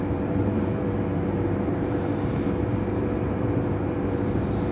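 Felt-tip marker drawn across a whiteboard in two short strokes, heard as brief high hisses, over a steady electrical room hum.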